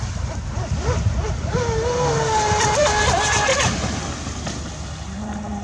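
Pro Boat Voracity RC speedboat's brushless electric motor whining as it runs across the water, the pitch gliding up and down with throttle and passes. A spell of hissing spray comes in the middle, over a low rumble of wind on the microphone.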